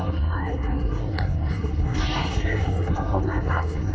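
Women's voices talking, not clearly worded, over a steady low rumble and a faint steady hum from the ride area, with a couple of brief hissing bursts.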